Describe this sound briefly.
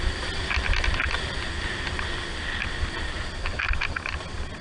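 Wind rumbling on a helmet-mounted camera's microphone while riding.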